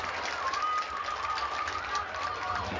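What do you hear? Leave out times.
Indistinct public-address voice over outdoor stadium loudspeakers, in phrases with pauses, over a general hubbub.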